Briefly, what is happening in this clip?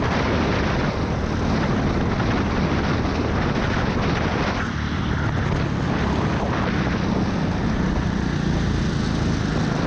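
Go-kart engine running at racing speed, heard on board the kart, with a steady rushing noise over it.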